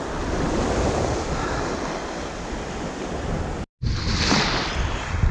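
Small waves washing over a shallow sandy flat, with wind buffeting the microphone. The sound cuts out completely for a moment about three and a half seconds in, then carries on.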